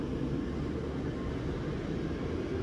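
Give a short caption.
GWR passenger train running past on the far track, its rumble growing steadily louder.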